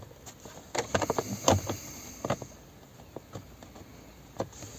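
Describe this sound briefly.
Plastic steering-column trim cover of a VW Golf Mk6 being handled and pressed into place.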